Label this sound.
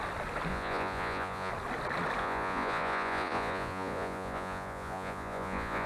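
sea waves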